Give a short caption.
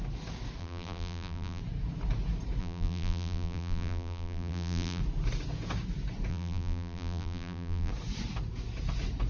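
A car driving slowly over a rough dirt track: a steady low engine and road rumble.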